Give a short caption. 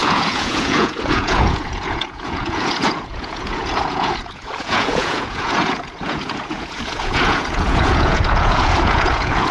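Shallow river water splashing and sloshing irregularly as a full sack is dunked, swished and lifted to rinse it, with feet wading through the water.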